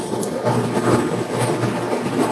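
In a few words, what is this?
room tone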